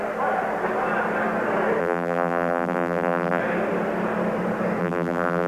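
Steady hubbub of indistinct voices from an arena crowd at a boxing match, over a constant low hum.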